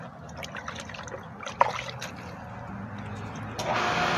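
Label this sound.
water pump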